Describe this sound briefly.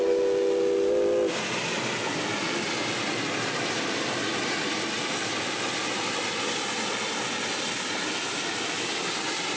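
Alberta Prairie Railway No. 41, a Baldwin 2-8-0 steam locomotive, approaches with a growing rumble.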